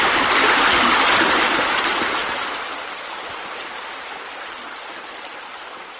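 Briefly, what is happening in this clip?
Steady rush of falling water, like a waterfall.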